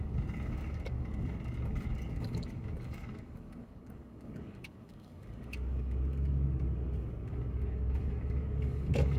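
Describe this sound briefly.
Engine and road noise heard inside a moving car.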